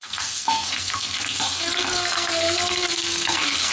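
A whole fish frying in hot oil in an aluminium wok, sizzling steadily, with scrapes and taps of a spatula as it is turned. A faint held tone sounds partway through.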